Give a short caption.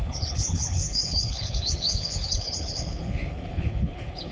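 Small birds chirping.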